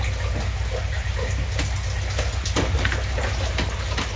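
Kitchen tap running water, with scattered small clicks and knocks over a low steady hum.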